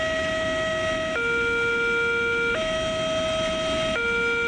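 Level crossing warning alarm sounding a steady two-tone signal, switching between a higher and a lower note about every second and a half, which warns that a train is on the crossing. Under it, the rolling rumble of container flat wagons passing over the crossing.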